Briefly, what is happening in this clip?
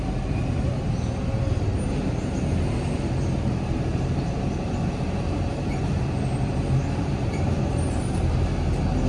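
Garbage truck's diesel engine running steadily with a low, even hum.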